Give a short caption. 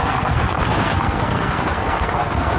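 Steady wind rush and road and engine noise from riding along a busy road.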